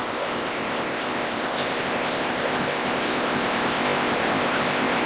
Soundscapes > Other
Windchimes and a passing commercial jet recorded from my condo's deck. Audio was then "doctored" in AVS Audio editor with echo and flanging ("chaos setting") effects. The result has an "outer space" sci-fi sound. It also sounds like something early Pink Floyd would do.